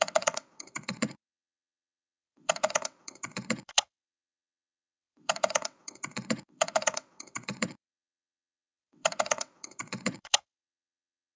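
Computer keyboard typing in four short bursts of rapid keystrokes, with dead silence between the bursts.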